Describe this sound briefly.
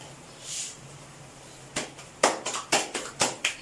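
Light clicks and taps of kitchen utensils being handled.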